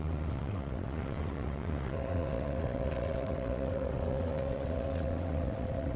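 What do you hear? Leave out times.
Large container ship's engine giving a steady low drone as it passes close.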